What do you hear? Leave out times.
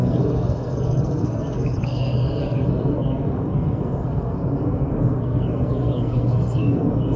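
Songbirds singing.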